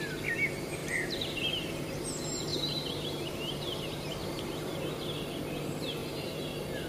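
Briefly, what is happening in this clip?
Songbirds singing in bursts of quick, high chirps and trills that come and go in several phrases, faint, over a steady low background hum.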